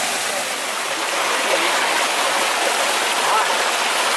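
Shallow rocky stream rushing and splashing over stones in small cascades, a steady, even rush of water close by.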